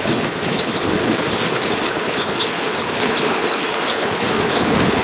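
Steady hiss of blizzard wind and blowing snow, with scattered faint ticks of snow grains striking the camera.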